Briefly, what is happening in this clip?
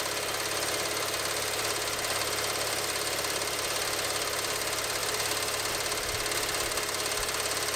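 Kohler KT17 air-cooled opposed-twin engine running steadily on a newly fitted carburetor, with a little tappet noise that the owner suspects may mean it is low on oil.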